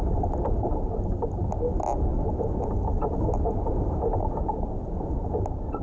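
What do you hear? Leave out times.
A wind-blown tree heard through a contact microphone strapped to a branch. A steady low rumble of the wood flexing in the wind.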